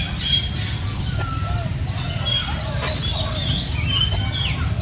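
Several birds chirping and whistling in short overlapping calls, some sliding in pitch, over a steady low rumble.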